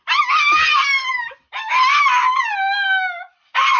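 A small dog howling: three long howls in a row, starting about a quarter of a second in, each sliding down in pitch as it ends.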